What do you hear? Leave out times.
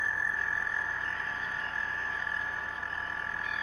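Chorus of frogs: several long, steady trills at slightly different pitches overlapping.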